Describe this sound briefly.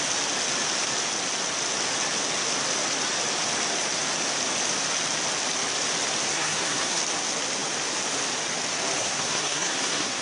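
Heavy rain pouring down in a downpour, a dense, steady hiss of rain.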